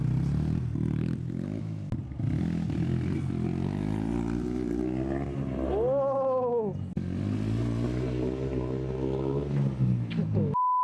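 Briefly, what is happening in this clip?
Motorcycle engine with an aftermarket exhaust running and being revved up and down under stunt riding, its pitch wandering throughout.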